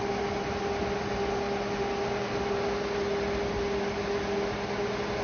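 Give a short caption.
Horizontal directional drilling rig running: a steady engine and hydraulic drone with a constant tone held over it.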